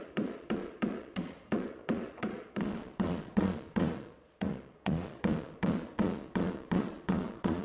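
Hammer tapping the edge of a steel door patch panel at a slow, even pace, about three light blows a second, each with a short metallic ring, folding the panel's lip over.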